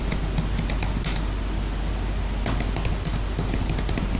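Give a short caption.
Typing on a computer keyboard: faint, irregular key clicks, some louder than others, as a line of text is typed.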